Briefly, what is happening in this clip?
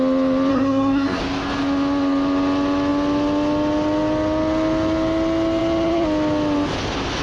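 Track-day motorcycle engine at speed over a steady rush of noise.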